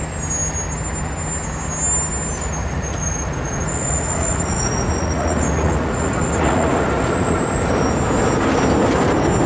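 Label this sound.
truck engine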